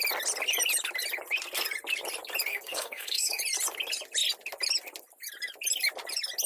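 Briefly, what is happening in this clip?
Several children squealing, shrieking and laughing as they dodge and run in a game of tag, with quick scuffs and slaps of feet and hands in between.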